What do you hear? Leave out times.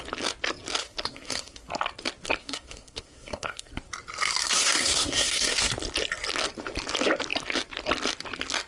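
Close-miked eating of crispy fried daechang (beef large intestine): wet, clicking chewing throughout.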